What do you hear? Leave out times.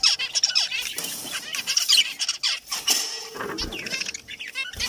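Several caged zebra finches calling, many short calls one after another throughout, mixed with wing flutters as the birds move about.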